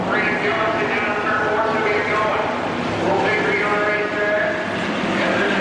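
Several dirt-track hobby stock cars' engines running hard in a pack, their pitches overlapping and rising and falling as the cars race through a turn and onto the straight.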